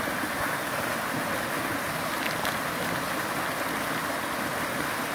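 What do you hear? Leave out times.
Waterfall cascading over rock: a steady, unbroken rush of falling water.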